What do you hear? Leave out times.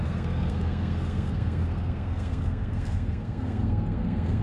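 Claas Tocano combine harvester running close by as it passes, a steady, unbroken engine and machinery drone with a strong low hum.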